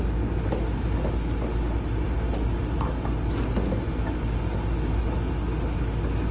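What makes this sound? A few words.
valve core tool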